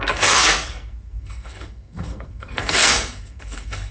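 A sheet of paper torn by hand, two loud rips, one about half a second in and the second about three seconds in, each lasting about half a second, with faint paper rustling between.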